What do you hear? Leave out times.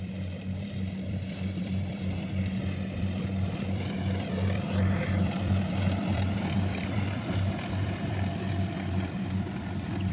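Kubota rice combine harvester running as it cuts, a steady pulsing engine drone that grows louder as the machine comes closer.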